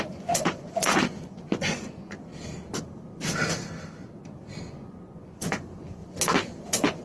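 Jump rope slapping a wooden porch deck with each turn, about two strikes a second. The rhythm breaks off about one and a half seconds in, and after a pause the strikes start again near the end.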